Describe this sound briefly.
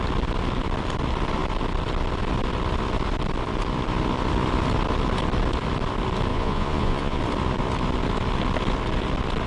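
Honda Click 125 fi scooter's single-cylinder engine, fitted with a speed-tuner CVT setup and an aftermarket pipe, running steadily near full speed at about 100 km/h, mixed with heavy wind noise on the microphone.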